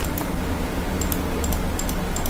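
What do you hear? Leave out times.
Computer mouse clicking at irregular intervals, faint, over a low steady background hum.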